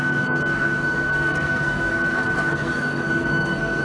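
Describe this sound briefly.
Airliner engines running while taxiing, heard from inside the passenger cabin: a steady hum with an even, high-pitched whine over it.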